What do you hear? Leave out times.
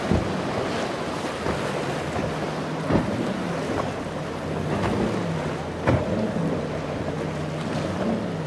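Outboard motors of boats running past at speed, a steady engine drone that changes pitch from one boat to the next, over the wash and spray of their wakes and waves. Wind buffets the microphone, and a few sharp knocks stand out.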